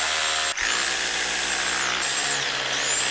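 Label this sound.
hammer drill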